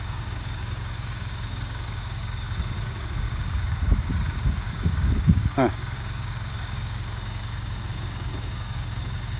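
Steady high-pitched chirring of crickets over a low rumble. From about three and a half to five and a half seconds in, louder irregular low buffeting hits the microphone.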